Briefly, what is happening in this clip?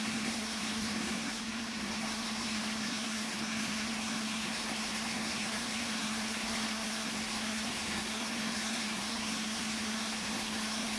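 Sawmill machinery running steadily, a constant engine-like drone with a strong low hum.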